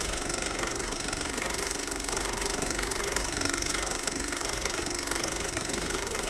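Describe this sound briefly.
A machine running steadily: an even, unchanging mechanical noise with a constant hum.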